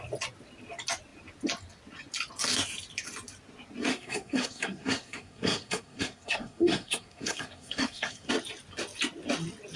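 A person eating leftover rice with raw onion by hand: close, wet chewing with many small mouth clicks and crunches, and one louder crunch about two and a half seconds in.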